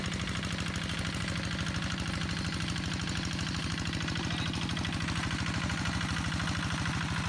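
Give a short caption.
Kubota single-cylinder diesel engine of a two-wheel hand tractor running steadily under load as it ploughs a flooded rice paddy.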